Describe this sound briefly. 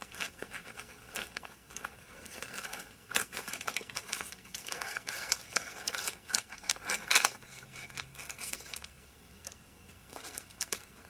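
Thin masking paper and sticky tape being peeled and pulled off a painted plastic scale model.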